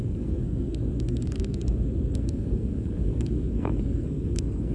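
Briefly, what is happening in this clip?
Steady low rumble of a shallow, rocky stream's flowing water, with a few faint ticks now and then.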